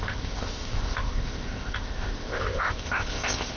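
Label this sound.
dog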